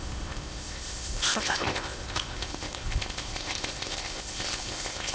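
A few sharp cracks or snaps: a cluster about one and a half seconds in, and single ones near two and two and a half seconds, over a faint steady background hiss.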